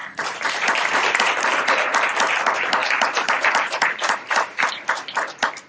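Audience applauding, starting right away and thinning into scattered separate claps toward the end.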